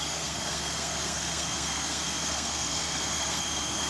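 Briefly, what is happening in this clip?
Truck-mounted borehole drilling rig running steadily under load: a deep engine drone with a steady high hiss as compressed air blows muddy water up out of the hole around the drill pipe.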